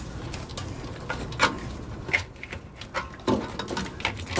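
Gloved hands working heavy electrical wires into a generator's metal junction box: irregular rustling and scraping with scattered sharp clicks and knocks, the loudest about one and a half seconds in and again near two and a half seconds.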